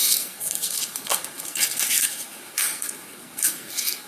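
A short rustle of a plastic sticker sheet, then a few light clicks and scrapes of a small craft pick-up tool against the sheet as it pries adhesive enamel dots loose.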